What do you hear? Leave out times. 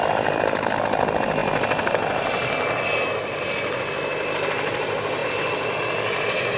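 Mi-2 helicopter flying low and manoeuvring, its twin turboshaft engines giving a steady high whine over the rush of the rotor.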